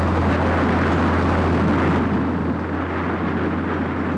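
Steady low drone of a river launch's engine, heard from the open deck under a loud even rushing noise.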